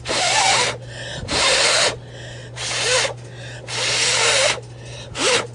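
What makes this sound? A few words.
blowing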